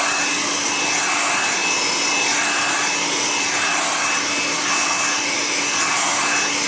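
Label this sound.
hair dryer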